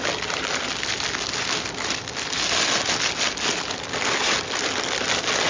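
Plastic packaging crinkling and rustling as it is pulled open by hand, with a series of short crackles.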